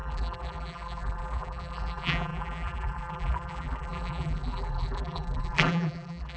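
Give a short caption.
Crawler bulldozer at work: its diesel engine running steadily under a high squealing and clanking of its steel tracks, with several sharp knocks along the way.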